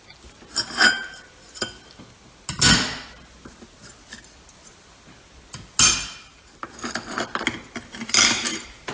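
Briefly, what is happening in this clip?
Metal clutch discs from a John Deere 60 PTO clutch pack clinking as they are slid off the splined hub and set down one by one on a stack.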